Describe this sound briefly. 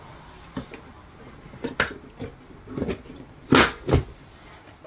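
Hands swapping a DDR2 memory stick in a motherboard's RAM slot: scattered plastic clicks and knocks with handling noise between them.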